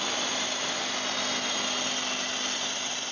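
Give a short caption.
Heavy semi truck running steadily as it tows a lowboy trailer loaded with a fishing boat: a constant hiss with a thin high whine that drifts slightly in pitch.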